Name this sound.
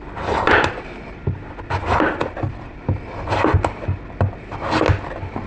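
knife chopping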